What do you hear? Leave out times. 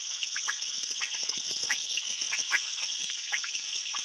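Night chorus of insects trilling steadily in high-pitched bands, with scattered clicks.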